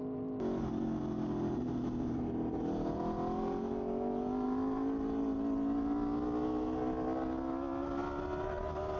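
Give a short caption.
Aprilia RSV4 1100 Factory's V4 engine through an SC Project exhaust, ridden hard: the engine note climbs under acceleration and drops at each gear change, several times over.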